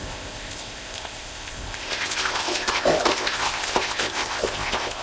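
Water splashing and sloshing in a plastic tub as a hand scrubs a plastic toy duck under the water. It starts about one and a half seconds in, with many short splashes.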